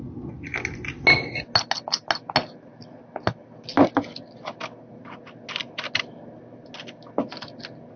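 Metal spoon clinking and scraping against a parchment-lined metal baking pan while spreading melted candy coating. It makes a scattered series of light taps and clicks, the sharpest about a second in with a brief metallic ring, and another strong one about three and a half seconds in.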